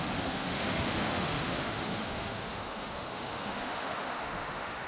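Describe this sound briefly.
Small waves breaking and washing over a shingle beach.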